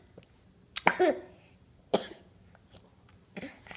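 Baby giving a short cough and a couple of brief fussy vocal sounds while being spoon-fed, with near quiet between them.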